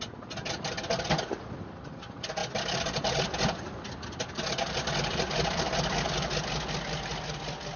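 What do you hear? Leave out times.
Two North American T-6 Texans' nine-cylinder Pratt & Whitney R-1340 radial engines being started. They cough and pop irregularly as they catch.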